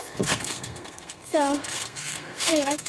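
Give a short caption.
Short wordless vocal sounds from a girl.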